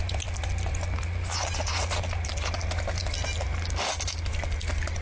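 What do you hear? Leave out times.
Raw red prawn shell being cracked and peeled by hand close to a clip-on microphone: a run of small sharp clicks and crackles.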